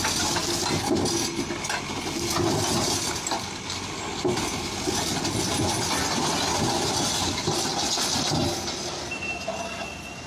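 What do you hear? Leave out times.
Heavy concrete pipes rolling off a flatbed truck and knocking against the pipes on the ground.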